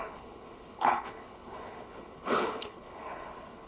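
A santoku knife cutting broccoli florets on a plastic cutting board. The blade knocks sharply on the board about a second in, and a short rasping cut follows a little past halfway.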